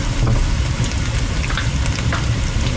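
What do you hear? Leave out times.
Onions and eggs frying in oil in a pan on a gas stove, a steady sizzle with scattered crackles.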